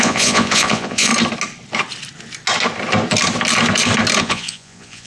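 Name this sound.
ratchet wrench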